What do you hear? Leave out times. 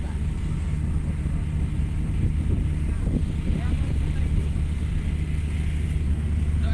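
A boat's engine running steadily with a low drone, under the hiss of fire hoses spraying water onto a burning tugboat.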